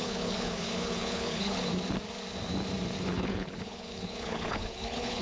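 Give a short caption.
Multirotor drone's motors and propellers humming steadily, heard from the camera it carries, the pitch wavering slightly as it flies; the level dips briefly a couple of times.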